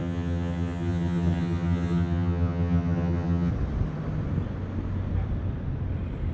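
Steady low rumble of street traffic, with a small car driving slowly past close by.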